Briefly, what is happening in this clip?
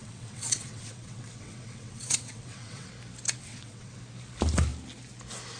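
Scissors cutting through soft cast padding.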